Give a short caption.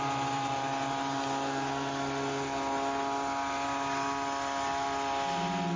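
Leaf blower running steadily at full speed, driving air into a homemade plywood hovercraft's plastic skirt.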